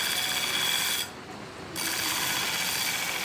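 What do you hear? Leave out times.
Belt grinder sanding a steel knife blade to a distal taper: a loud, steady grinding hiss with a high whine while the blade is pressed to the belt.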